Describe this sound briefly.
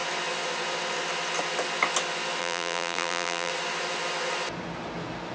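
Steady background hiss and hum with a few light clicks of wire leads and clips being handled at a speaker's terminals.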